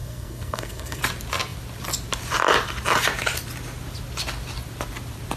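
Pages of a glossy softcover booklet being flipped and handled: light paper rustles and ticks, with one louder rustle a bit under two and a half seconds in and a few more just after.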